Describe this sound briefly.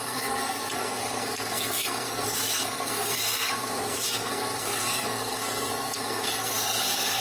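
Wood lathe running steadily while a hand-held flat scraper cuts a spinning wooden spindle, the scraping swelling and easing in short irregular passes.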